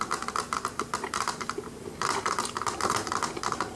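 Close-miked chewing of a mouthful of food: rapid, wet clicking mouth sounds. They come in two runs, with a short pause about halfway.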